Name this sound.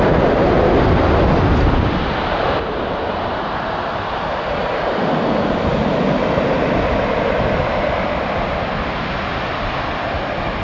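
surf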